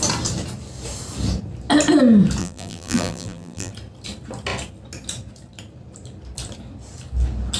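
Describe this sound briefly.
Forks clicking and scraping on plates as two people eat spicy noodles.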